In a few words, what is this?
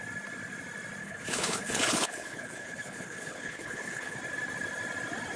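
impact wrench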